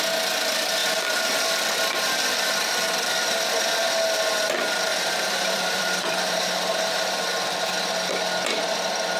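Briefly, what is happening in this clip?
Hitachi miter saw running and cutting through a wooden strip.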